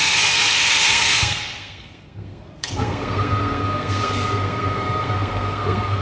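Loud hiss of air rushing back into the mixer's vacuum chamber through the opened vacuum-release valve, dying away about one to two seconds in. After a short lull a steady machine hum with a thin high whine starts abruptly and runs on.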